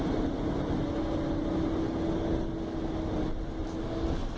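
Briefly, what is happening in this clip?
Bus interior noise while under way: the engine and road rumble running steadily.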